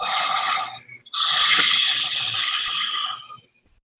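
Ujjayi breath: a man breathing audibly through a narrowed throat, making a hissing rush in the back of the throat. There are two breaths, a short one of under a second, then a longer one of about two seconds that fades out.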